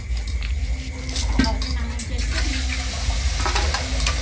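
A large dog eating wet food from a steel bowl: wet chewing and lapping, with many small clicks of teeth and muzzle against the bowl. A short pitched sound comes about one and a half seconds in.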